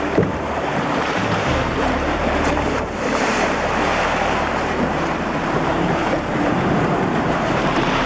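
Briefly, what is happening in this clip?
Wind and sea rushing past a racing trimaran under way, with wind buffeting the microphone.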